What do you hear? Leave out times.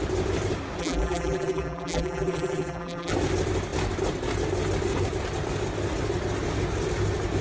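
Antonov An-2's nine-cylinder Shvetsov ASh-62 radial engine catching on a cold start and running.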